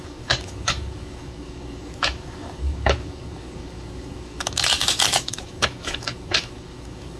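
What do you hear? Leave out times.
A deck of cards being shuffled by hand: scattered sharp clicks and snaps of cards against each other.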